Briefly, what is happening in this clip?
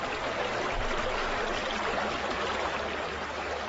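A small rocky creek babbling and trickling steadily.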